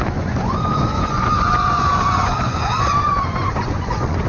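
Expedition Everest roller coaster ride from a seat on the train: a steady loud rumble of the train on the track with wind on the microphone. Over it, riders scream, one long scream rising about half a second in and held for around two seconds, then a shorter one near the three-second mark.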